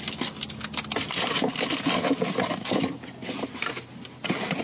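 Cardboard box flaps and a card-backed plastic retail pack being handled: irregular crinkling, rustling and light tapping.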